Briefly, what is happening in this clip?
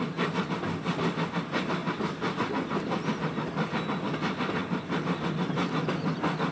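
Archive recording of a steam-hauled train on the move, with a steady rapid clatter of wheels and rolling stock.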